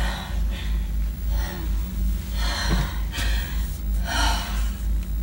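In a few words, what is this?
breathing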